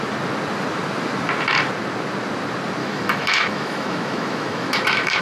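Small stainless steel cable railing fittings, pivot eyes and swage studs, clicking and clinking faintly as they are threaded together by hand and set down on the table, in four short bursts of clicks.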